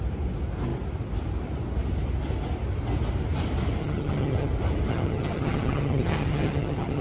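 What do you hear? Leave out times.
New York City subway train running on the tracks.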